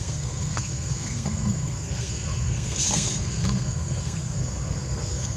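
Insects keeping up a steady, thin, high-pitched drone over a low outdoor rumble, with a brief hissing rustle about three seconds in.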